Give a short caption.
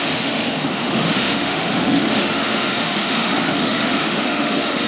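Orenda OTF-3 aeroderivative industrial gas turbine, burning propane, running steadily on test.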